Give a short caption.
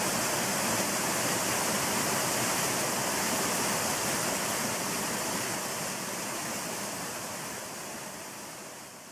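Waterfall and rocky cascades: water pouring and splashing over rock in a loud, steady rush.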